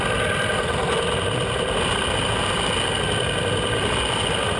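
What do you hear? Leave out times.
AJS 650 CSR parallel-twin motorcycle engine running steadily while riding at low speed, heard close up from the tank.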